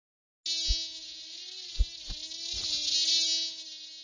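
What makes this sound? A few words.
insect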